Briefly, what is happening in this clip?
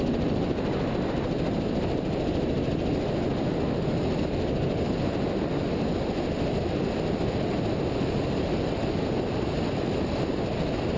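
Helicopter in flight, a steady, dense rumble of rotor and engine noise picked up by a camera mounted on the aircraft as it lifts off and climbs.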